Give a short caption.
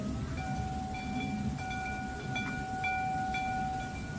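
Metal tube wind chimes ringing in the breeze.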